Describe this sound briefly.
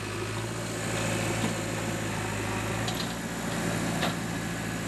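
Diesel engines of a JCB 3DX backhoe loader and a John Deere 5105 tractor running side by side, a steady low engine hum with a few brief knocks during loading.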